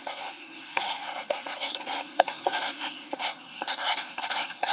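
Coloured pencil scratching across paper in quick strokes, with frequent sharp ticks as the lead catches and lifts, over a faint steady low hum.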